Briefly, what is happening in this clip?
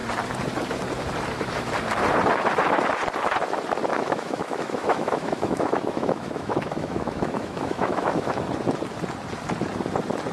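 Wind rushing over a microphone mounted on the side of a pickup truck driving a dirt road, with tyres crunching on the dirt and gravel ticking throughout.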